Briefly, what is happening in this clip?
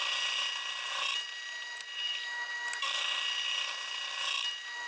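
A 1950s Benchmaster horizontal milling machine.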